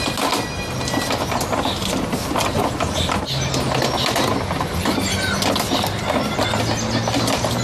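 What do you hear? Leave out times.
Hands and a screwdriver working the plastic top cover of an LG semi-automatic washing machine loose: scattered clicks, taps and knocks of hard plastic.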